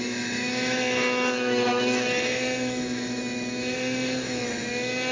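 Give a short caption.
Snowmobile engine running under throttle with a mostly steady note.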